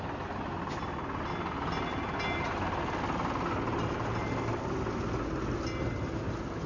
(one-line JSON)
{"title": "gamla linköping, old tourist tram (2)", "latitude": "58.41", "longitude": "15.59", "altitude": "82", "timezone": "GMT+1"}